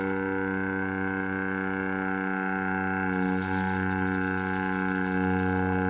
Mega Bridge, Bangkok cable tensioning